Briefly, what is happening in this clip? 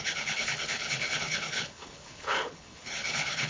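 Sandpaper rubbing against the edges of a cured carbon-fibre part to smooth them. A handful of short separate strokes comes first.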